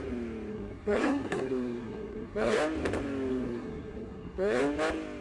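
BMW E46's engine through a Supersprint sport exhaust, revved in four short blips from idle. Each rev climbs quickly and falls back slowly.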